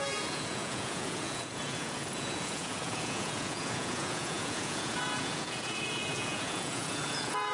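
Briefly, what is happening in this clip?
Dense motorbike and scooter traffic running through a busy intersection, a steady wash of small engines.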